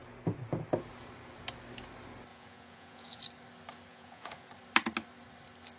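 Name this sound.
kitchen sounds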